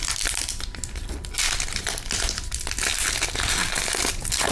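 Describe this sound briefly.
Foil-lined paper trading-card pack wrapper crinkling and crackling as it is handled and torn open by hand.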